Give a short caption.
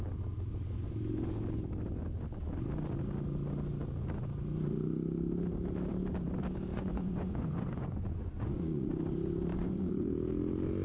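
Yamaha Virago 250's air-cooled V-twin engine running on the move.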